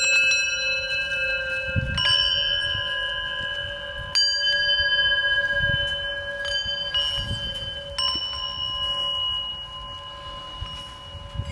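Hanging metal bells struck about five times, each strike ringing on in long, overlapping steady tones at several pitches that slowly fade.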